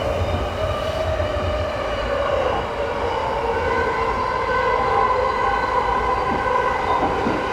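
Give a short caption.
E217 series electric commuter train running, heard from behind the driver's cab. Its traction motors whine in several tones that climb in pitch over the wheel and track noise.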